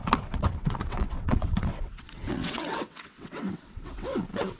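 Pack mules' hooves clopping on a rocky dirt trail as the string walks past, fading out about two seconds in. After that come quieter rustling sounds, as of a backpack being gone through.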